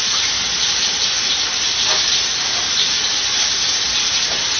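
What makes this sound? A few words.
kitchen faucet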